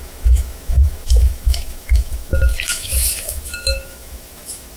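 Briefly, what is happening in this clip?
Silicone spatula folding pancake mix and cocoa powder into thick chocolate batter in a bowl.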